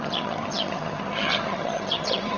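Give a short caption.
White storks clattering their bills.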